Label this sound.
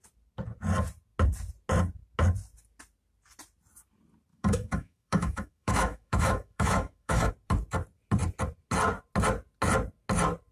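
file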